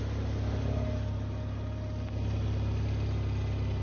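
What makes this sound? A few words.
tractor engine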